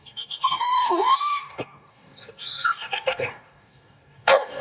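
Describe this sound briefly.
American Staffordshire terrier whining and yelping in high, wavering cries.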